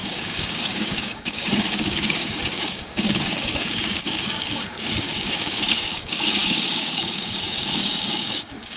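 Wood lathe turning a glued-up layered wood blank at about 890 rpm while a gouge cuts it: a steady shaving hiss of the cut, with short breaks every second or two as the tool lifts off.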